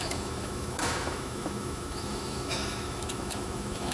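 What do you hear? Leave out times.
Socket ratchet wrench clicking as it loosens the nut on a battery's positive terminal clamp.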